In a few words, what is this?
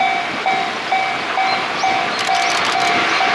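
train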